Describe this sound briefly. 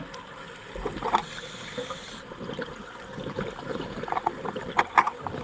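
A scuba diver's breathing heard underwater through the camera housing.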